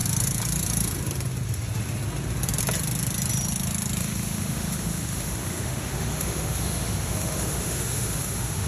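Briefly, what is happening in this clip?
Street traffic, mostly small motorbike engines running close by, as a steady low rumble.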